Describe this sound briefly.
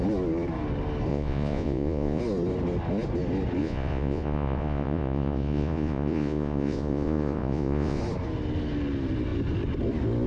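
Off-road motorcycle engine working along a trail, its pitch rising and falling again and again as the throttle is opened and closed, with brief scattered crackles over it.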